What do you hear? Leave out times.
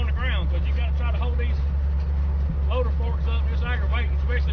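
Old side-loader log truck's engine idling, a steady low hum that holds even throughout.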